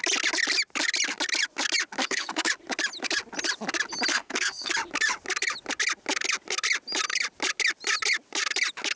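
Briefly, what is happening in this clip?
Southern rockhopper penguins calling in a colony.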